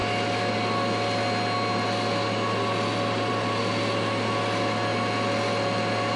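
A boom truck's engine and hydraulics running steadily, a constant hum with an even whine over it, as the crane hoists a personnel cage on its cable.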